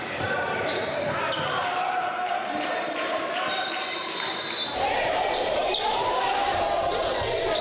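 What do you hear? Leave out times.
Basketball game sound in a gym: a ball bouncing on the hardwood under players' and spectators' voices, echoing in the hall.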